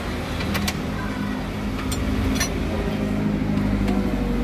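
A few sharp metal clicks of a wrench and screwdriver on the valve rocker arms and adjuster screws of a Nissan TD25 diesel head during valve clearance adjustment, over a steady low engine hum in the background.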